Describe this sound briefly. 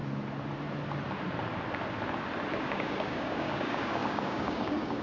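Street traffic passing.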